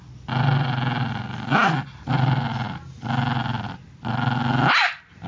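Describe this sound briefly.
Small long-haired dog growling over a chew held in its paws.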